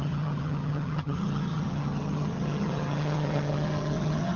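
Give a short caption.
Infiniti G37's 3.7-litre V6 pulling hard under full throttle, heard inside the cabin.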